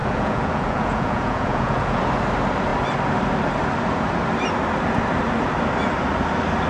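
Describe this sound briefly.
Steady city street traffic noise, with cars and a van passing.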